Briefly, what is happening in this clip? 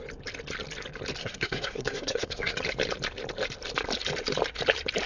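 Liquid poured from a plastic bottle in a steady stream into a coolant-filling funnel of water, splashing and gurgling. It starts abruptly and grows louder through the pour.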